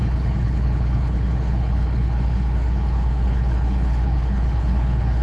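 Steady low engine drone and road noise of a vehicle driving at low speed, heard from inside its cab.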